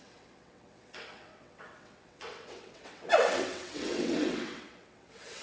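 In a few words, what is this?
barbell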